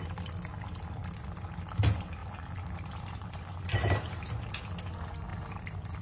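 Tomato sauce of jarred datterini tomatoes, garlic and olive oil simmering in a frying pan, crackling and bubbling steadily over a low hum. Two louder pops come about one and a half and three and a half seconds in.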